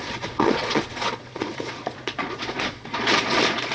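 Plastic bag rustling and crinkling faintly as a boxed item is pulled out of it, with a short knock about half a second in.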